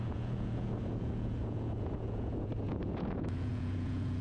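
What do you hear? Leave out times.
Motorcycle being ridden at speed: a steady engine drone under heavy wind noise on the microphone, the engine note shifting to a new pitch a few times.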